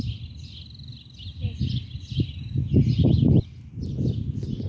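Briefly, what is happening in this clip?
Birds chirping over and over.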